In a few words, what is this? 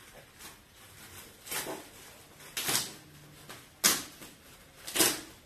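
wrapping paper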